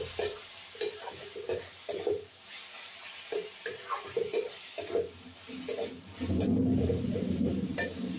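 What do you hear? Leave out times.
Metal spatula scraping and stirring prawns in masala around a metal kadai, with the frying sizzling under it; the strokes come as quick, irregular scrapes.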